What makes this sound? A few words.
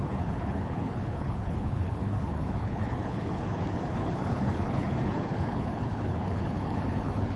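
ambient noise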